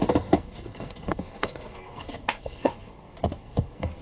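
Hard plastic trading-card holders in a plastic sleeve being handled on a desk: about seven short, sharp clicks and taps spread over the few seconds, with a brief voiced murmur at the very start.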